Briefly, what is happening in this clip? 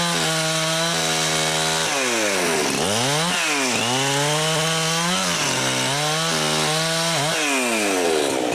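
Husqvarna 562 XP two-stroke chainsaw running: first at a low, rough idle.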